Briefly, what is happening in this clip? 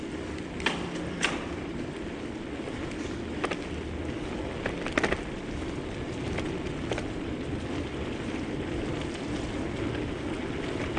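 Bicycle riding along a trail inside a tunnel.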